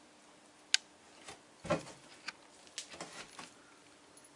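Knocks and taps on wood: a sharp click about a second in, the loudest thump just before two seconds, then a few lighter taps. A faint steady hum runs underneath.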